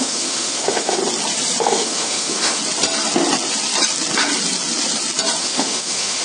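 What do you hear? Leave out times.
Chopped okra sizzling steadily in hot oil in a kadai, stirred through with irregular scrapes and knocks against the pan.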